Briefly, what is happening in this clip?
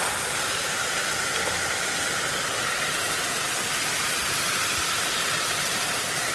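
Chopped vegetables with onion, garlic and tomato paste frying in oil in a pot over a gas flame, a steady sizzle.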